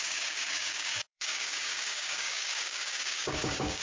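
Fried rice sizzling in a hot non-stick pan while being stirred with a spatula, a steady hiss broken by a brief drop to silence about a second in; near the end a few short scraping knocks of the spatula against the pan.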